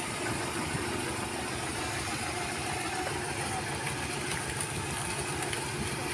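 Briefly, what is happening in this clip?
An engine aboard a fishing boat running steadily: a low drone with a fast, even pulse and no change in speed.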